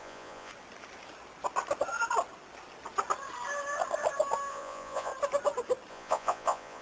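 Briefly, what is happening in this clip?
Rooster calling.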